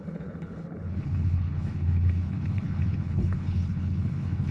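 Sportfishing boat's engines running steadily under way, a low rumbling hum that grows louder about a second in.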